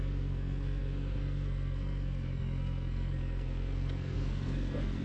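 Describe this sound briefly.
Sport motorcycle engine heard from the rider's helmet camera.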